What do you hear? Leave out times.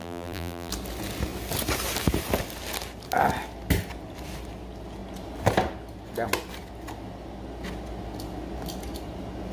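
A person eating chicken wings: scattered short clicks and brief mouth sounds of chewing and handling the food, over a steady low hum.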